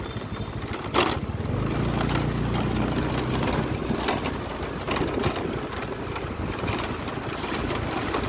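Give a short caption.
Motor scooter engines running in a busy street.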